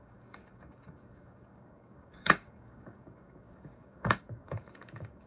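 A few sharp clicks and knocks as an electric skateboard's rear wheel is handled and turned: one loud knock about two and a half seconds in, then a loud click near four seconds followed by a few smaller ones.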